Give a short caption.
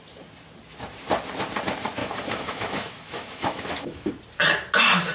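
A man coughing and breathing hard from the burn of an extremely hot scorpion pepper sauce.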